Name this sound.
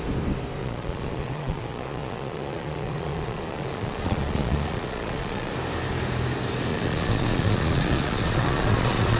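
motorcycle engine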